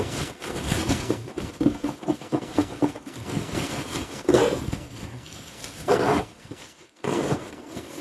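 Old, stiff hessian-backed carpet being ripped up and dragged across the floor: irregular tearing and scraping, with several louder rips partway through.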